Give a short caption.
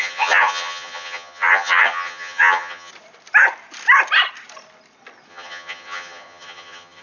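Podenco puppy giving high-pitched, yapping barks in quick runs while working a brush pile.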